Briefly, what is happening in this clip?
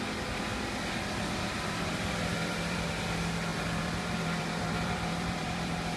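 Running PVC pipe extrusion line machinery.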